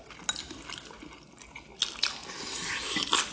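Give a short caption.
Chopsticks clicking and tapping against ceramic bowls and plates, with chewing between the clicks.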